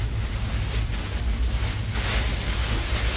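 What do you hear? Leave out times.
Thin plastic rain cover rustling and crinkling in irregular swells as it is handled and pulled over an electric bike, over a steady low rumble.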